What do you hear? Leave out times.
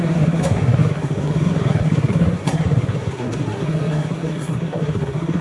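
Street traffic, with a motor vehicle's engine running in a steady low drone and a few light clicks over it.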